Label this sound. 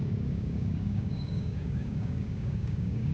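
traffic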